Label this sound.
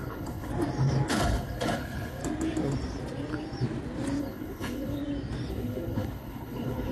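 pigeon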